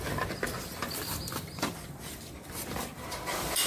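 Light clicks and taps of plastic toy kitchen pieces being handled, with one louder clatter near the end.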